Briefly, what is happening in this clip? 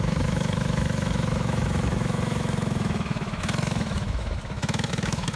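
Small kart engine running at a steady speed as the kart drives.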